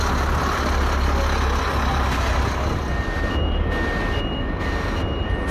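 Diesel bus engine running with a steady low rumble; about halfway through, a reversing alarm starts beeping in a two-note pattern that repeats a little more than once a second.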